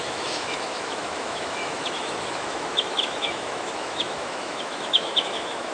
Gotska Sandön, Sweden - Warblers on Electricity Wires
A set of recordings made in one autumn morning during a work stay in the northwest coast of the uninhabited island of Gotska Sandön, to the east of Gotland, Sweden. Recorded with a Sanken CSS-5, Sound devices 442 + Zoom H4n.
Most of the tracks are raw with slight level and EQ corrective adjustments, while a few others have extra little processing.
Fårösund, Sweden, 20 October 2016